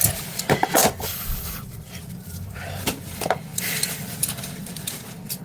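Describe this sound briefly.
Metal clinks and knocks of a wrench on a chrome toilet angle stop valve.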